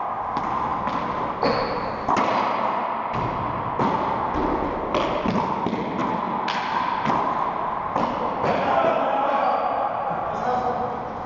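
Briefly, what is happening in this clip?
Racquetball rally in an enclosed court: the hollow rubber ball smacks off racquets, walls and floor many times at an uneven pace, each hit echoing.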